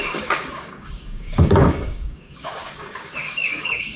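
Kayak paddling noises: water swishing and one loud thump about one and a half seconds in. A bird gives a few short chirps near the end.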